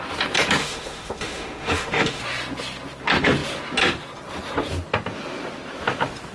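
Galley appliance and cupboard door being handled, making a series of sharp clicks and knocks as it is opened and shut; the loudest knocks come about three to three and a half seconds in.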